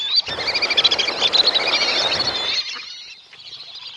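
Many birds chirping and twittering in quick, overlapping high calls. A rushing noise comes in about half a second in and stops just before three seconds, after which the calls thin out and grow quieter.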